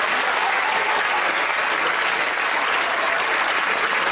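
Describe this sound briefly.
Studio audience applauding, a steady, sustained round of clapping.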